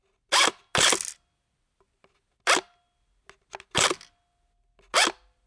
Sound effects > Objects / House appliances
Airsoft MP5 BB fire - DJImic3 Split mono
Reminder to never point anything gun like (toy or not) at people. If you know it's empty, if you know it's safe, please still practice good gun handling and respect. Subject : A electric airsoft MP5. Date YMD : 2026 January 23 Location : France Indoors. Hardware : DJI MIC 3 left = Trigger/motor. Dji mic 3 Right = Barrel mic. Weather : Processing : Trimmed and normalised in Audacity. Notes : Tips : There were 4 mics (NT5 Overhead, NT5 Motor/trigger, DJi MIC 3 trigger/motor, Dji Mic 3 barrel exit). No stereo pair really, but two recordings are grouped as a mono pair for safe-keeping and timing/sync. I suggest you mess with splitting /mixing them to mono recordings. If you know it's empty, if you know it's safe, please still practice good gun handling and respect.